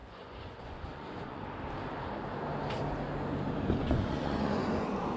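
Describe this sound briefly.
A car passing on a wet road.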